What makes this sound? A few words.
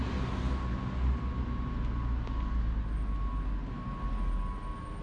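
traffic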